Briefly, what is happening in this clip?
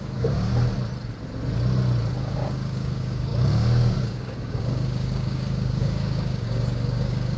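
A motor vehicle engine running steadily, its pitch rising and falling briefly several times as if revved.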